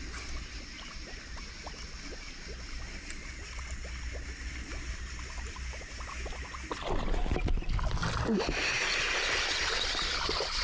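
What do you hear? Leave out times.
Water splashing and sloshing.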